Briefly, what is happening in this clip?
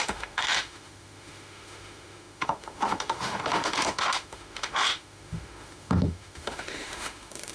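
Plastic parts of an Electrolux 502 vacuum cleaner being taken apart by hand and with a screwdriver.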